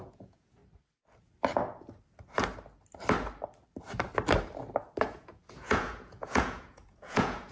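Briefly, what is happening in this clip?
Chef's knife chopping peeled pumpkin into chunks on a plastic cutting board.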